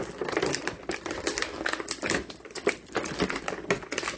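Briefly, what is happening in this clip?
Clear plastic blister-pack tray crackling and clicking as hands flex it and pull plastic toy armor pieces out of it. The crackling is dense and irregular.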